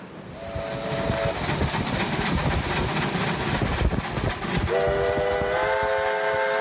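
Steam locomotive No. 3016 working past under steam. A short two-note whistle toot comes about half a second in, then the clatter and noise of the engine working, then a long whistle blast from about four and a half seconds in whose pitch steps up slightly a second later.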